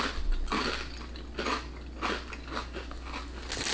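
Crunchy baked potato crisps being bitten and chewed, a string of sharp crunches about two or three a second. Near the end, a denser crackle as a hand rummages in the foil crisp bag.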